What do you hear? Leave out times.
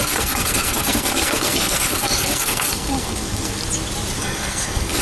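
Sandpaper on a small hand block rubbing quickly back and forth over dried red body putty on a car's painted panel, a fast rhythmic rasping that sands the filled clear-coat runs level.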